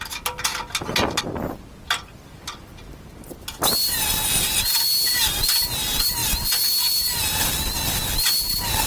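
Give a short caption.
Angle grinder with a cutting disc cutting steel square tubing: three long runs of a steady high whine and hiss.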